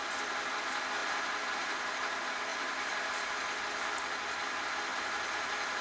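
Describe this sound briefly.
LeBlond 16-inch toolmakers lathe running under power: its 5 hp main drive motor and spindle drive make a steady hum with several steady whining tones.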